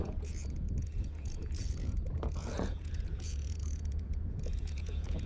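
Fishing reel being cranked to bring in a hooked fish, its gears whirring and clicking, over a steady low rumble.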